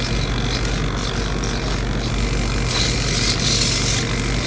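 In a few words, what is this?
servo motor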